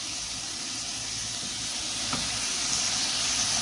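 Amla pieces and melting jaggery sizzling gently in a nonstick pan over a low gas flame while being stirred with a silicone spatula; a steady hiss that slowly grows louder as the jaggery melts and releases its liquid.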